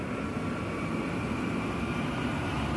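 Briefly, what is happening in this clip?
Diesel engine of a UD Quester GWE 370 tractor unit running under load as it hauls a heavy crane section past at close range, slowly getting louder.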